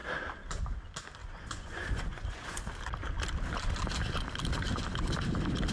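A person running across grass: quick, irregular footsteps with rattling gear, getting louder as the run goes on.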